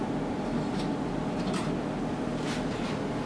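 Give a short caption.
A few faint, irregular clicks and taps of a screwdriver working the plastic retaining clips at the ends of a dishwasher's upper-rack rails, over quiet room tone.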